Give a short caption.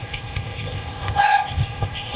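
Domestic geese giving short honking calls.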